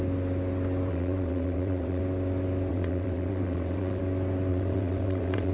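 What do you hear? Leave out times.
A motor engine running at a steady speed.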